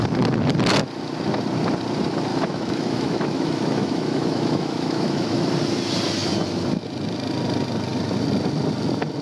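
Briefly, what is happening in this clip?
Engine of a moving vehicle running steadily, mixed with wind and road noise as it rides along.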